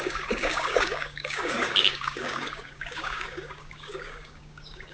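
Water splashing and trickling irregularly, fading over the last seconds.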